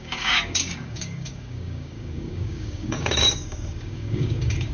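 Light metallic clicks and clinks as a motorcycle spoke wheel is turned slowly by hand on a homemade truing stand, with a louder clink about three seconds in. A low engine rumble grows near the end.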